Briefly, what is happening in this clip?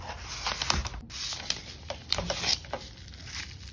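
Parcel packaging being cut and torn open: scissors snipping through a plastic mailer bag, with the plastic tearing and crinkling and a cardboard box being unfolded.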